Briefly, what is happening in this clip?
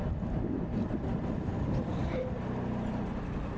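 Road noise from riding through traffic: a loud steady rumble with an engine hum that shifts in pitch and fades in and out several times.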